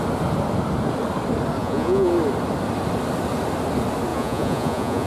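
Surf breaking at a river mouth, a steady rushing of waves and wind on the microphone. About one and a half seconds in, a brief voice-like call rises and falls in pitch over it.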